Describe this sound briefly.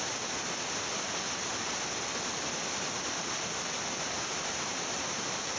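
Rocky creek rushing over small cascades and waterfalls: a steady, unbroken rush of water.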